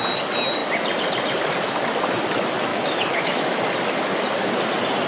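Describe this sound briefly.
Rushing, muddy floodwater of a river, a steady rush of moving water, with a few faint high chirps now and then.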